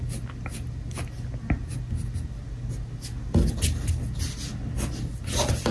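Graphite pencil scratching on paper in many short, faint strokes as a drawing is sketched. A single thump comes about two-thirds of the way through.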